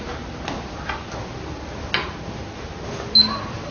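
A few light clicks, then one louder, sharp click with a brief high ring near the end.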